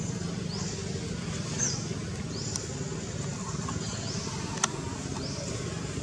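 Repeated short, high-pitched chirps, each rising then holding, over a low steady rumble, with one sharp click about four and a half seconds in.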